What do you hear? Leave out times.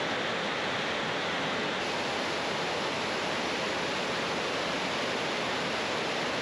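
Steady rush of fast-flowing river water cascading through a narrow rock canyon.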